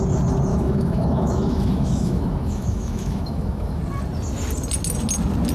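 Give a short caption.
Outdoor street ambience.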